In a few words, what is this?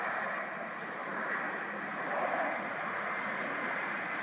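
aircraft engine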